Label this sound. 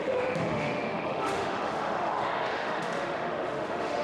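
badminton racket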